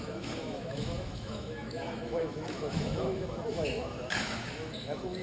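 Hockey stick and puck knocks during rink play under players' voices, with one sharp crack about four seconds in.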